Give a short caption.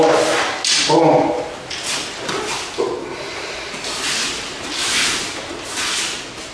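A series of short swishes and rustles from a person performing an iaido sword kata: the cloth of the gi and hakama, bare feet moving on the mats and the sword being handled.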